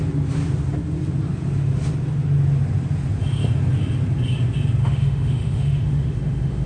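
Steady low hum of running machinery, with a brief run of high, quick chirps about halfway through.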